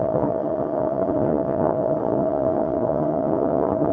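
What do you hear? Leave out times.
Razor SX500 electric dirt bike cruising at a steady speed: its electric motor and drivetrain hold one constant whine over a steady rumble of tyres rolling on brick paving.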